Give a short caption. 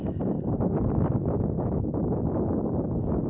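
Wind buffeting the camera's microphone on an exposed hilltop.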